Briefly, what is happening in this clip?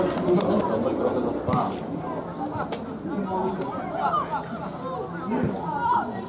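Indistinct voices of several people calling and talking.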